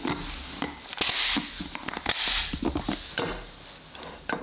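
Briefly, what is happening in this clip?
Plastic food-storage containers being handled: a run of clicks, taps and knocks.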